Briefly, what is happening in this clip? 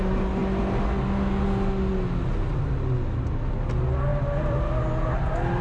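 Car engine pulling hard on a race track, heard from inside the cabin.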